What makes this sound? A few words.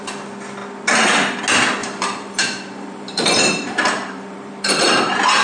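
dishes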